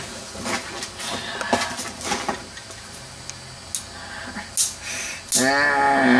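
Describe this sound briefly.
Small metal tools clattering and clicking as they are handled.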